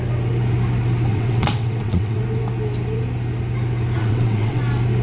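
A steady low hum of a running kitchen appliance motor, with one sharp click a little over a second in.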